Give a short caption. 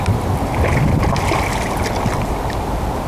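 Wind buffeting the microphone at the edge of a rippling pond, with small waves lapping at the bank and a few faint ticks.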